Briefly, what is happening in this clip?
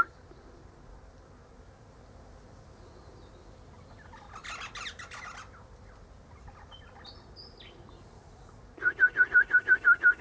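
Eastern rosella calling in bouts.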